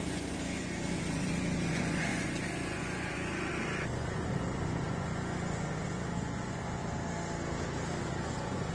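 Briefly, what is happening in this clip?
Small engine of a homemade walk-behind brush mower running steadily.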